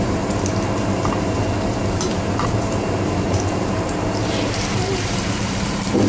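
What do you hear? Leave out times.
Eggplant-and-egg omelette patties sizzling steadily in shallow oil in a non-stick frying pan.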